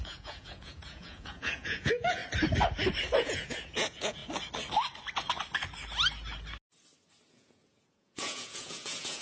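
A person laughing in quick bursts over two cats scuffling, with many short clicks. The sound cuts off suddenly about seven seconds in, and a steady hiss of background noise starts about a second and a half later.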